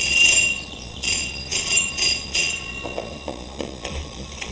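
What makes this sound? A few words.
birds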